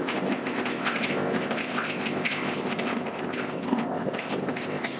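Heavy industrial shredder grinding and crunching material: a dense, loud, continuous clatter of cracks and snaps.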